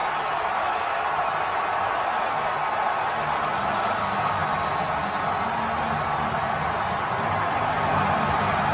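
Large stadium crowd cheering a touchdown, a steady, even wash of noise with no breaks.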